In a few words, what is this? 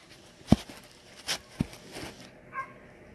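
snowblower engine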